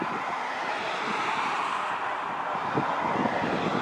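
Jet airliner on final approach, its engines making a steady rushing noise that grows a little louder as it comes closer, with wind buffeting the microphone.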